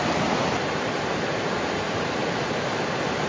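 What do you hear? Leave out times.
Mountain stream rushing and splashing over boulders in a whitewater cascade, a steady full rush.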